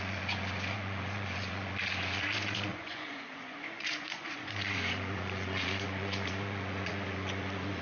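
Parcel packaging crinkling and crackling in short, irregular spells as it is handled and opened, over a steady low hum that drops out for about two seconds midway.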